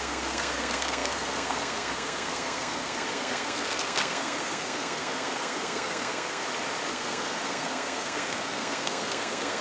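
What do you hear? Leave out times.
Steady rush of running water from a small stream cascading over rocks.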